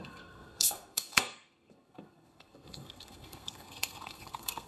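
A can of Coke Zero Cherry cracked open by its pull tab: a short hiss and two sharp clicks about a second in. From about three seconds in the fizzy soda is poured over ice into a tumbler, hissing with small clicks of ice.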